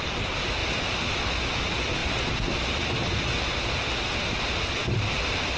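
Steady low background hiss, with a soft low thump about four and a half seconds in.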